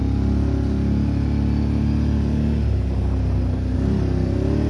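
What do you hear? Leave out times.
Off-road vehicle's engine heard close up from on board, running continuously and revving up and down with the throttle as it works along a rutted dirt trail.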